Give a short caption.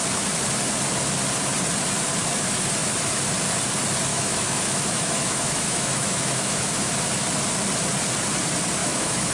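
Tammermatic UltraLux rollover car wash at work, heard from inside the car.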